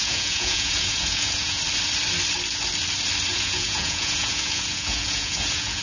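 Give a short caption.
Julienned potato frying in hot olive oil in a frying pan, a steady sizzle, while chopsticks stir and press the strands into a round.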